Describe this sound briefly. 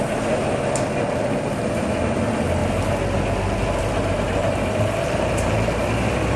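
J H Day double ribbon mixer running, its 10 hp drive humming as the stainless steel ribbons turn and tumble a load of coloured balls through the trough in a steady rattle.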